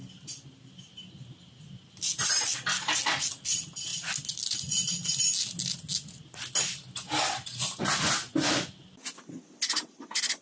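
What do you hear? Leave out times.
Aerosol brake cleaner sprayed into an engine block's head stud holes.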